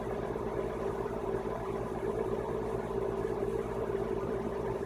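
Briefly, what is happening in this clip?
A steady mechanical hum with an even drone, without change or sudden sounds.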